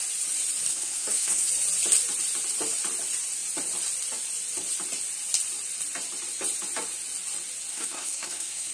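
Sliced onions frying in hot oil, sizzling steadily, while a wooden spatula stirs and scrapes them around the pan in short, irregular strokes. The sizzle eases a little toward the end.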